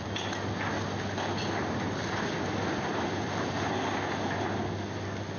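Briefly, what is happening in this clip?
Sugar cane unloading and conveyor machinery running with a steady low hum.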